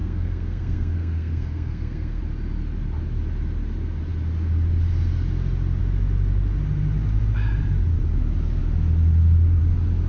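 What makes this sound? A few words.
vehicle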